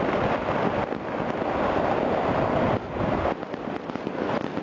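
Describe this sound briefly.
Many distant fireworks and firecrackers going off across a city at once, their popping and crackling merging into a continuous din.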